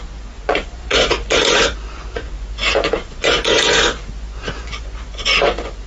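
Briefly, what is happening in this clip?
A stainless-steel pet bowl pushed and scraped across a wooden floor by a cat's paw, in several short, loud clattering scrapes.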